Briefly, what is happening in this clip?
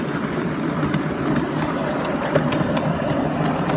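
Ride-on 7¼-inch gauge miniature steam train running along its track: a steady running rumble of the wheels on the rails.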